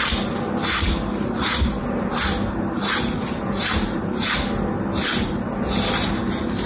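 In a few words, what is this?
crumbly block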